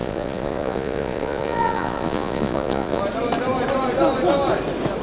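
Boxing arena ambience during a bout: a steady crowd murmur with scattered shouted voices in the middle, and light sharp knocks of footwork and glove contact in the ring.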